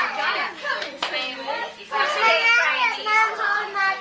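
Children's and adults' voices talking, with a single sharp click about a second in.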